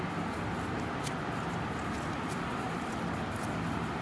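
Steady background hum with a few faint light ticks, likely from the small cardboard pieces being handled.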